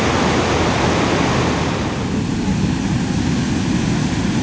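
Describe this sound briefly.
Heavy surf breaking on a beach: a continuous rush of waves, with wind on the microphone.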